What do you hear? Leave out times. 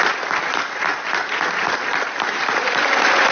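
Audience applauding.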